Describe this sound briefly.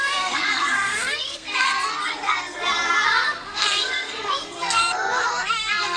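A group of young children's voices chattering and calling out all at once, many high voices overlapping without pause.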